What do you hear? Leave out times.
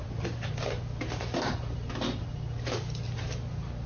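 Irregular clicks and taps of hands working screws into a desktop computer's sheet-metal case, over a steady low hum.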